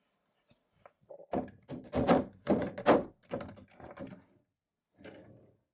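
Wooden dresser drawer on vinyl roller glides being fitted onto its tracks and pushed in: a quick run of knocks and rolling rattles over about three seconds, then a couple of lighter knocks near the end as it settles shut. The glide rails are freshly coated with silicone grease to cure the drawer's rubbing.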